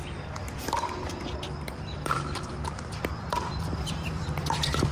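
Pickleball rally: paddles strike the hollow plastic ball back and forth with six sharp pops, most about a second apart and two close together near the end.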